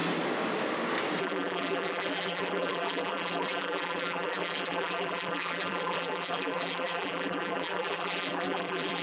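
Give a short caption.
Large-scale model train coaches rolling along the track, wheels clicking over the rail joints.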